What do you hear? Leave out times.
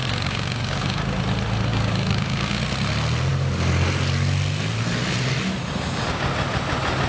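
Engines of armoured vehicles, among them BMP-2 infantry fighting vehicles, running steadily as they drive.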